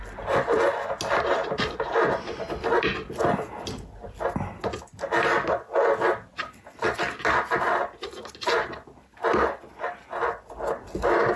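Nylon 550 paracord scraping as it is pulled and tightened through a braided bracelet, in an irregular run of short scrapes, with a sharper click about three seconds in and another about nine and a half seconds in.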